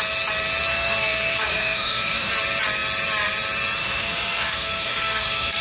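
Dremel rotary tool with a sanding drum running with a steady high whine while grinding down a dog's toenails. It is touched to the nail in short taps, each giving a brief grinding rasp over the motor sound.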